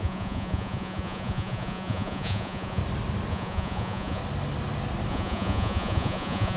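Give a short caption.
Freightliner semi-truck's diesel engine running as the rig pulls slowly toward the listener, a steady low drone that grows louder.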